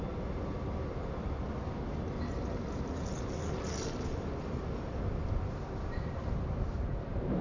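A train rumbling past, a steady low rumble with a brief hiss about two and a half to three and a half seconds in.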